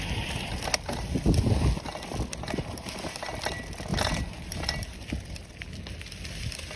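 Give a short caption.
Bicycle riding along a sandy, leaf-strewn dirt trail: tyres crunching over leaves and sand, with scattered knocks and rattles as the bike goes over bumps, over a low uneven rumble.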